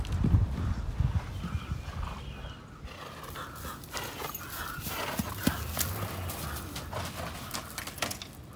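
Quarter horse's hoofbeats on soft, hay-strewn turf as it moves loose around the paddock. There are low thuds in the first few seconds, then lighter, sharper footfalls as it comes close and slows near the gate.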